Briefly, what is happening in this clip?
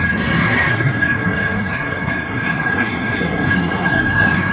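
Two General Signals Type 1 mechanical crossing bells ringing steadily while a BNSF doublestack intermodal freight train rumbles past, with a few short sharp clanks from the moving cars.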